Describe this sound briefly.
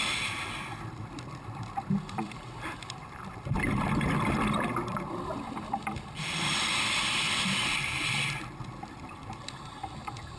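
Scuba diver breathing through a regulator.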